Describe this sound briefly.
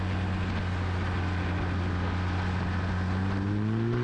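Arctic Cat 1100 Turbo snowmobile's turbocharged four-stroke engine, with MBRP aftermarket exhaust, running hard under way from the rider's seat.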